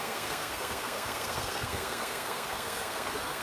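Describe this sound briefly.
Steady rush of flowing river water from the Kodhaiyar river.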